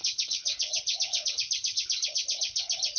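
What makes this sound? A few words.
plain prinia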